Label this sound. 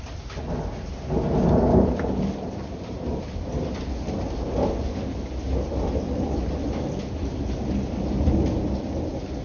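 thunder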